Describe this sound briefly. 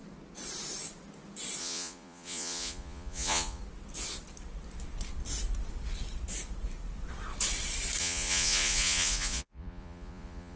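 Aerosol spray paint can hissing in a series of short bursts.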